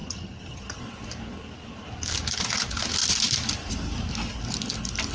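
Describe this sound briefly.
Light plastic clicks and crinkling: a light-up diamond-painting drill pen tapping against the plastic drill tray and pressing resin drills onto the film-covered canvas.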